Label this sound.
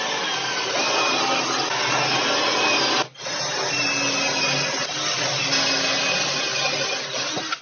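woodworking tool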